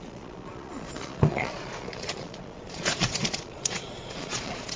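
Stack of baseball cards being handled and set down on a wooden table: soft rustling, a sharp tap about one and a half seconds in, and a few light clicks around three seconds in.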